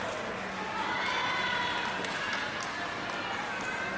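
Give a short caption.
Badminton rally in a sports hall: sharp racket strikes on the shuttlecock, high squeaks of shoes on the court floor, and voices in the hall.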